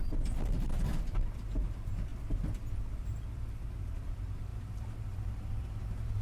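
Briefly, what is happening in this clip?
Ashok Leyland 1613 truck's diesel engine droning steadily, heard from inside the cab while driving.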